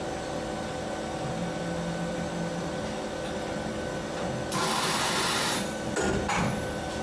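Plastic injection molding machine running with a steady hum. About four and a half seconds in comes a rushing hiss lasting about a second, then two sharp clunks as the mold opens, and more knocks near the end.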